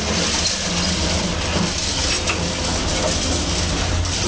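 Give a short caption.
Heavy diesel engine of an excavator running steadily, with scattered knocks and clatter throughout.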